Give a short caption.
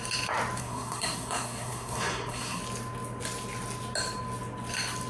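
A utensil stirring a thick ricotta and parsley mixture in a glass mixing bowl, making light, irregular clinks and taps against the glass.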